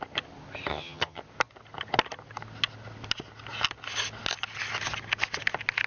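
Camera handling noise: a scattered string of clicks, scrapes and rustles as the camera is moved about. A steady low hum comes in about two and a half seconds in.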